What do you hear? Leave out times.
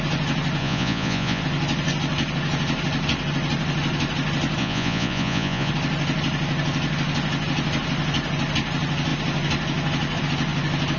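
Band sawmill running and sawing through a log, a steady machine noise with a high hiss.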